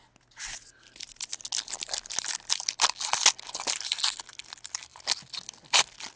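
Foil wrapper of a trading card pack being torn open and crinkled by hand: a dense run of crackling begins about a second in, with a few louder snaps near the end.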